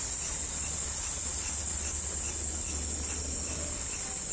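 Night insects chirring steadily in a high-pitched chorus, with a fainter chirp repeating about three times a second and a low hum underneath. The burning snake firework makes no distinct sound of its own.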